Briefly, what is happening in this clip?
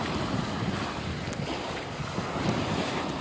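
Small sea waves breaking and washing up a sandy beach in a steady, swelling wash, with wind noise on the microphone.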